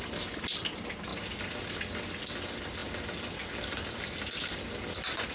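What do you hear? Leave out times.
Kitchen tap running into a sink while a blender jug and its parts are washed by hand, with frequent light clinks and knocks of the parts against the sink.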